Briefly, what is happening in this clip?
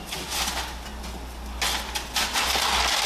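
Paper bag rustling and crinkling while potatoes and an onion are set down in a stainless steel tray with a few knocks.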